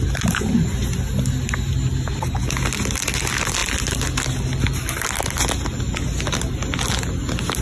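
Clear plastic zip-top bag crinkling as it is handled in the fingers: irregular short crackles, thickest a little after the middle.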